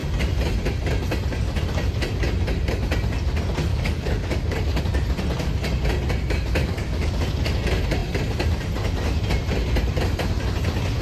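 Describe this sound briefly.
Freight train cars rolling steadily past on the rails, with continuous wheel-on-rail noise that is heaviest in the low end.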